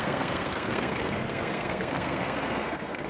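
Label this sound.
firecracker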